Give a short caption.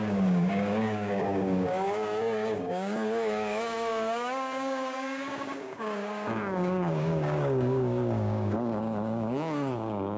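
Rally car engines revving hard as the cars pass one after another. The pitch climbs and drops repeatedly through gear changes and lifts.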